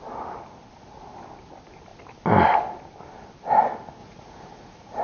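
Heavy breathing close to the microphone: a few loud, short exhales about a second or so apart. The loudest comes about two seconds in and starts suddenly.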